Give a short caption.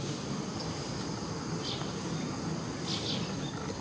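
Baby macaques squeaking.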